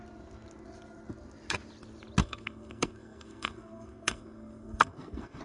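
Several sharp, irregularly spaced clicks and knocks of a metal hand tool being worked on black plastic water pipe, over a faint steady hum that stops about four and a half seconds in.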